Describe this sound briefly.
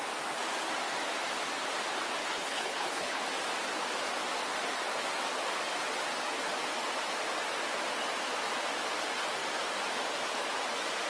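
A small waterfall and rocky stream: water rushing and splashing over boulders in a steady, unbroken wash.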